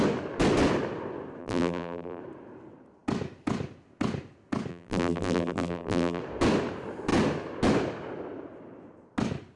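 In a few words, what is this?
fireworks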